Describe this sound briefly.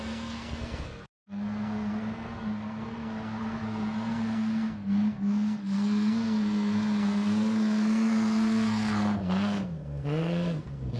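Engine of an off-road 4x4 revving hard under load.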